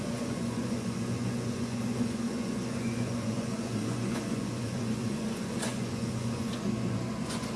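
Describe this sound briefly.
Steady low mechanical hum of a running appliance, with scattered light clicks and knocks.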